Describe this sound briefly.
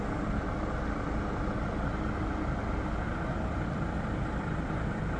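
Diesel engine of a Mitsubishi Fuso crane truck running steadily to power its Unic loader crane.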